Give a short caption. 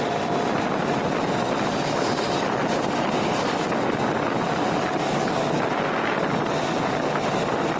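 Steady wind rushing over the microphone mixed with the road noise of a moving vehicle, unbroken throughout.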